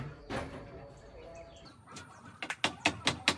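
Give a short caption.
Hammer nailing wooden roof timbers.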